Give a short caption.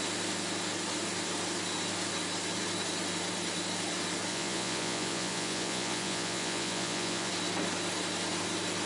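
Portable sawmill running steadily: an engine's even hum under a dense high hiss, with no breaks.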